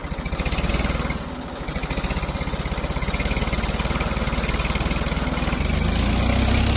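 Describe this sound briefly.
An engine running throughout.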